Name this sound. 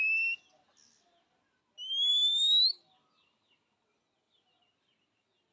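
magpie-robin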